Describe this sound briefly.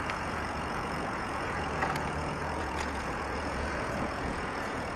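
Steady road traffic from the multi-lane road alongside.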